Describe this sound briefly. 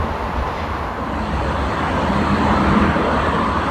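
Kobe Municipal Subway train running on the open-air track: a steady rumble of wheels and motor.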